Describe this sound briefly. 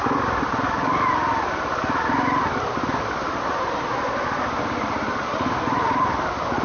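Motorcycle engine running at low revs with a steady low putter as the bike rolls slowly, with faint street sounds behind it.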